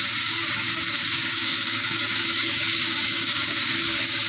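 Hycon HCD50-200 hydraulic freehand core drill with a 200 mm diamond core bit cutting into a stoneware pipe: a steady, even hiss with no change in pitch or level.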